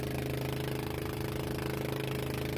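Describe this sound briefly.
Outrigger boat's engine running steadily at speed under the load of a towed banana boat, over water rushing and splashing past the hull.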